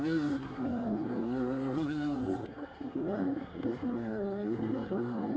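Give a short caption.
Yamaha YZ85's two-stroke single-cylinder engine revving up and down continually as the dirt bike is ridden along a rough woods trail. The engine note drops briefly off the throttle a few times.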